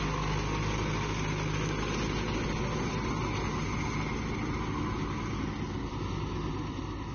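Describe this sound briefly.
Kubota tractor's diesel engine running steadily while it pulls a rotavator through a wet paddy field.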